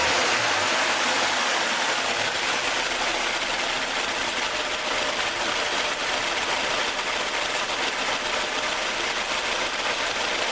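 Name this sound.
car engine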